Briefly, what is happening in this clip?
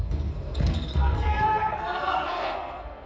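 Volleyball being struck and bouncing on a wooden gym floor, short sharp thuds repeating throughout, with players' shouts echoing in a large hall.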